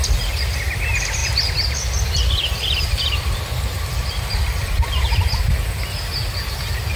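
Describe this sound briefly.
Wind rumbling on the camera microphone.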